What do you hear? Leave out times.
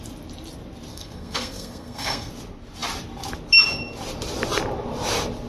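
A hand kneading and squishing grated boiled banana with flour and spices in a steel plate: soft, irregular rustling strokes.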